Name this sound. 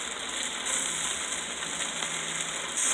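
grilling chicken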